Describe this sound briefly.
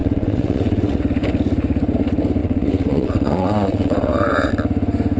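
Yamaha dirt bike's engine running close to the microphone while riding a trail, its note shifting a little with the throttle. Scattered rattles and knocks come from the bike over rough ground.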